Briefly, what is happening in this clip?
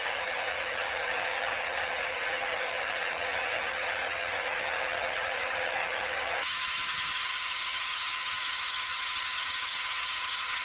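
A small electric power-tool motor runs steadily with a whine over a constant hiss while the steel screwdriver shaft is polished with fine P1000 sandpaper.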